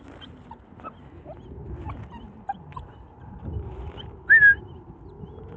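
Puppy whining and howling in a wavering, sliding voice, with one sharp high cry about four and a half seconds in, the loudest sound.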